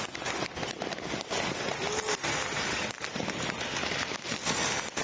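Fireworks and firecrackers going off all around, a dense, unbroken crackle of sharp bangs and pops, several a second.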